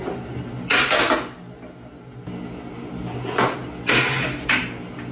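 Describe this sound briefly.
Sharp knocks and clatters of small pots on a tiled ledge as a cat paws at them.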